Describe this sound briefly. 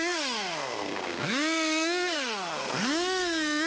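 Chainsaw cutting, its engine revving up and falling back again and again.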